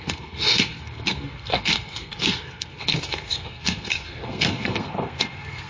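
A rambha, a short-handled hand digging tool, chopping and scraping into dry, stony soil around a tree's roots: a run of sharp, irregular strikes, about two a second, with the metal blade clinking on pebbles.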